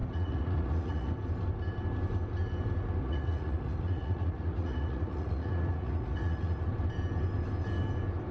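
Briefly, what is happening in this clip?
Vintage electric locomotive running along the track, heard from inside its cab: a steady low rumble with a constant high whine over it.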